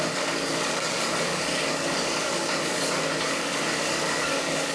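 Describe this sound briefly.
SEM Model 2-SSD solid-state media disintegrator running steadily, its cutting chamber and dust filtration system going together as USB thumb drives are fed in and shredded. An even, loud mechanical noise with a steady hum.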